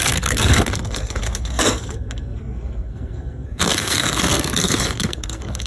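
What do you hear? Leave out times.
Crinkling and crackling of plastic chip bags being handled, in two bouts.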